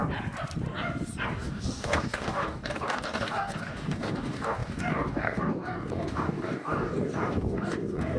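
Two-month-old Belgian Malinois puppy yapping in quick, short, repeated barks while tugging at a toy.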